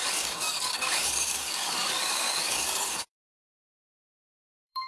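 Small 260-size electric motor and gears of a 1/10 WPL D12 RC truck whining as it is driven, the pitch rising and falling with the throttle; it cuts off abruptly after about three seconds. After a silence, a single bright ding rings out near the end and fades.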